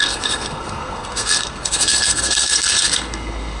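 Wooden toothpicks rattling inside a plastic toothpick dispenser as it is shaken by hand, in several short bursts, the longest and loudest about two to three seconds in.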